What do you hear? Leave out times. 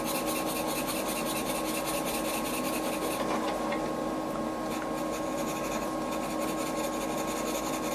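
A soft green coloured pencil hatching on paper: a steady scratching from continuous back-and-forth shading strokes.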